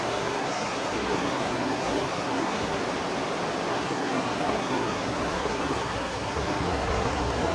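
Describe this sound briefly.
Steady rushing of river water.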